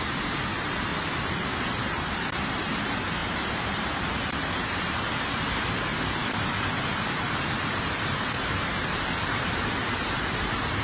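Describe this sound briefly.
Steady rushing hiss of heavy rain and fast-flowing floodwater, constant throughout.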